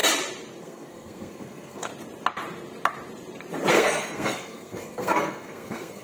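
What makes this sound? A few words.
muddler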